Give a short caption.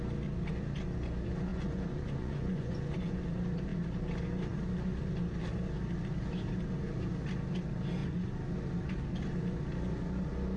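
Side-by-side UTV engine running steadily at trail-crawling speed, with frequent knocks and rattles as the vehicle rolls over rocks.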